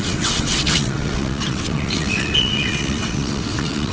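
Dry, gritty brown crumbling material crunching as it is broken up by hand: a few short crunches in the first second and again near the end. Beneath them is a steady low background rumble, with faint bird chirps around the middle.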